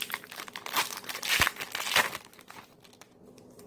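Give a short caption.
A Topps baseball card pack's wrapper being torn open and crinkled by hand.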